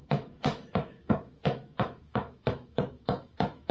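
A tractor tyre being knocked in a steady, even rhythm, about three sharp knocks a second, to tell by the sound whether it is filled with water ballast.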